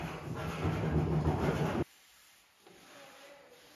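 A long-handled broom scraping loose plaster rubble across a bare floor for about two seconds, then cutting off suddenly to faint background sound.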